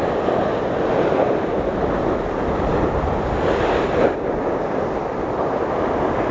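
Sea surf breaking and washing over a rocky shore, a steady rush of water, with wind buffeting the microphone. A wave breaks a little louder about four seconds in.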